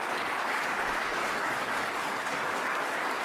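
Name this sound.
applause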